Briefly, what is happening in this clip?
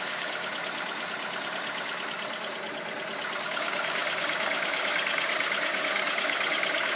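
Ford Galaxy 2.0i petrol engine (code NSE) idling steadily.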